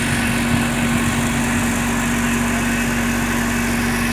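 Sand-screening and washing machine running steadily: a constant mechanical hum with one steady tone, as the vibrating mesh sieve shakes sand under a water spray.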